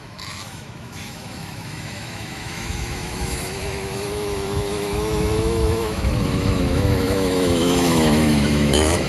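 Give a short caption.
Small two-stroke engines of racing motorized bicycles, buzzing as they come closer.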